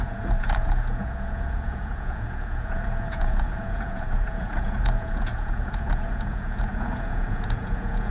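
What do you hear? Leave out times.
Off-road 4x4 running in low gear while it crawls down a rocky dirt track, heard from inside the cabin: a steady low rumble with a thin wavering whine. Scattered knocks and rattles from the wheels and body over stones come through.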